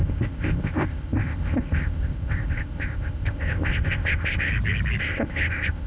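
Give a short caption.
A flock of waterfowl calling.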